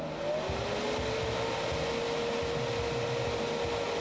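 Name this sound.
cooling fan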